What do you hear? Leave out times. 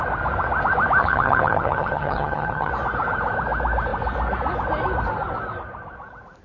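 Several emergency-vehicle sirens sounding at once.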